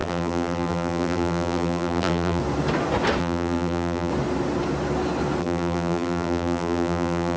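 JCB backhoe loader's diesel engine running steadily under load as the backhoe digs, with a steady tone held throughout. A few sharp knocks of the bucket against rock come between about one and a half and three seconds in.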